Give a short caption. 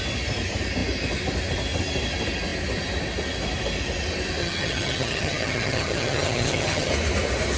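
Freight cars of a long mixed manifest train rolling slowly past: tank cars, gondolas and covered hoppers, their steel wheels making a steady rumble and clatter on the rails.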